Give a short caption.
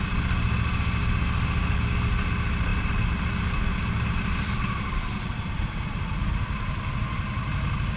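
Yamaha V-twin cruiser motorcycle riding at a steady pace: its engine runs evenly under the wind and road noise of riding.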